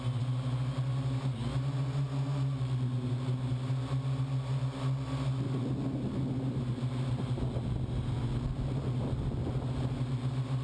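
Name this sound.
drone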